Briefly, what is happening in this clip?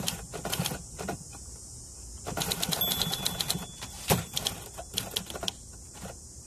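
Typing on a 1960 Olympia SM-4 manual typewriter: fast runs of typebar and key clacks broken by short pauses.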